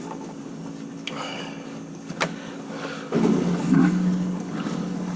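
Top-loading washing machine running with a steady low hum that shifts lower and a little louder about three seconds in. A few light clicks and a knock from metal wrenches and their plastic tray being handled.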